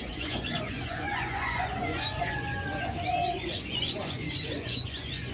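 A chorus of many caged songbirds chirping and whistling at once. About two seconds in, one longer whistled note slowly falls in pitch.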